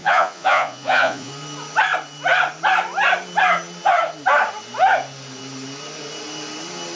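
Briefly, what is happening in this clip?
A dog barking rapidly at a running vacuum cleaner.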